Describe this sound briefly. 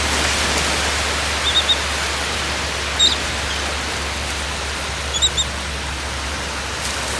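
Small waves of the Gulf surf washing onto the beach.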